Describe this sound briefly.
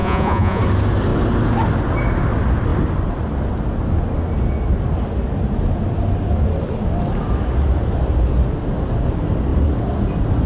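City street ambience: a steady low rumble of passing traffic.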